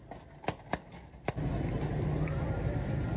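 Glass soda bottles being knocked open with a hand-held metal opener: a quick run of sharp pops. About one and a half seconds in, the sound gives way to a steady din of street traffic and crowd.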